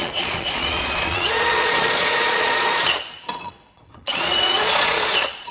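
Cordless drill cleaning out holes in an aluminium part, run in two bursts. The first run climbs to a steady whine and holds for about three seconds. After a pause it starts again, about four seconds in, for a second or so.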